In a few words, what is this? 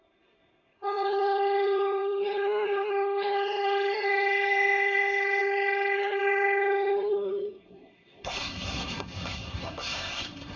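train horn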